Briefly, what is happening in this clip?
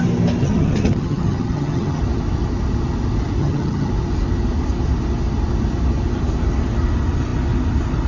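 Steady engine and road rumble of a moving city bus, heard from inside the cabin.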